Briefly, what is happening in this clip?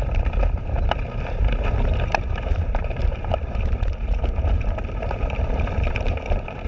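A cyclocross bike ridden hard over bumpy grass and leaves: a steady low rumble of tyres and wind buffeting on the bike-mounted microphone, with frequent clicks and rattles from the bike as it jolts over the ground.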